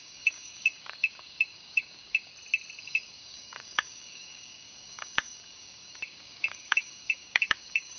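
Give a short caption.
Night chorus of crickets and other insects, a steady high trilling. Over it, frogs call in sharp clicking notes: a few single clicks.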